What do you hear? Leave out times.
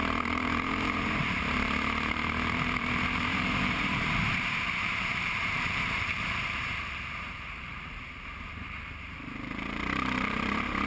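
Honda XR650R dirt bike's single-cylinder four-stroke engine under way on a gravel road, the revs rising and falling as the throttle is rolled on and off, with three brief easings of the throttle before it pulls again.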